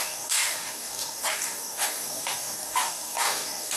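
A metal spoon stirring a thick, creamy chicken filling in a frying pan, scraping the pan in short strokes about twice a second.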